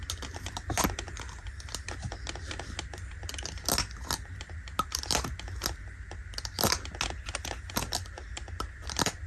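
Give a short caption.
Irregular clicks, taps and clacks of metal makeup cases handled close to the microphone: a gold lipstick tube and compacts are picked up, turned over and set down.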